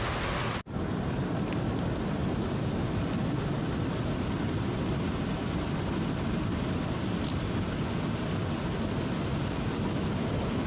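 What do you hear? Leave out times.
Ocean surf washing on the beach with wind on the microphone.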